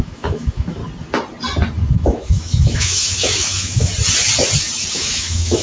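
Irregular light footsteps and knocks from someone walking while filming. About two and a half seconds in, a steady high hiss starts over a low hum.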